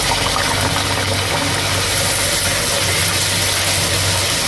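Bhatura dough deep-frying in very hot oil in a steel kadai: a steady sizzle with faint crackling.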